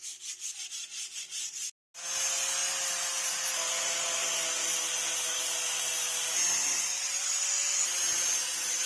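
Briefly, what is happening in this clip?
Hand sanding of the truck bed's steel side in a quick back-and-forth rhythm. After a cut, an angle grinder runs steadily against the steel bed floor with a high whine, stripping old paint and rust. After another cut, a paint spray gun hisses steadily over a steady hum.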